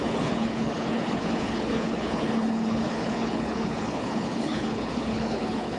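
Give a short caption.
800 series Shinkansen train pulling out of the platform, its running noise easing off gradually as it draws away. A steady hum runs under it.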